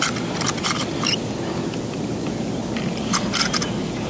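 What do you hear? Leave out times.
Spinning reel being cranked in several bursts, a fast whirr of fine clicks from the reel, as a bottom-rod line is wound in to check a bite.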